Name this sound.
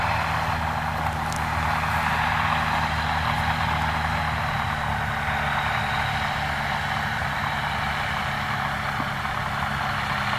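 light aircraft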